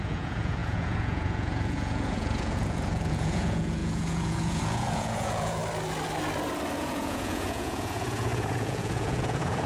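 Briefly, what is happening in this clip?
AH-64D Apache Longbow attack helicopter flying a display pass: the steady beat of its main rotor with the whine of its twin turboshaft engines.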